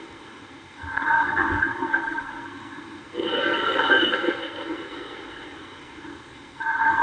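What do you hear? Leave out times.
A man breathing slowly and audibly while holding a yoga pose.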